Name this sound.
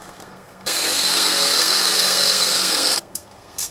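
drill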